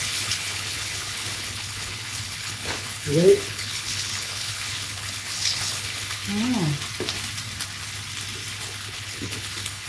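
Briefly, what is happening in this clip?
Food sizzling steadily on a tabletop hotpot-and-grill pan, with a few sharp clinks of utensils.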